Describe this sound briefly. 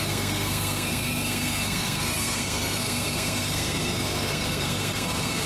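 A steady mechanical drone with a low hum under it, unchanging throughout.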